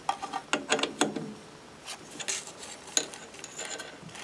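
Handling noise at a metal lathe: a quick cluster of light clicks and metallic rattles, then a few single clicks, as the four-jaw chuck is turned by hand.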